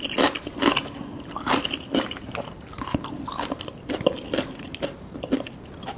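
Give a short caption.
Close-miked eating of Korean spicy stew noodles.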